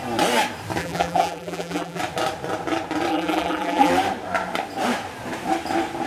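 Stunt jet ski's engine revving hard, its pitch swinging up and down as the rider spins and carves.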